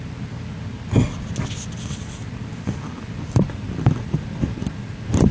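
A scattered series of light clicks, knocks and scrapes, about eight in all, of a phone handled against a plastic reptile tub.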